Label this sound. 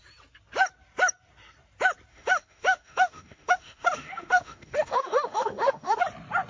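dog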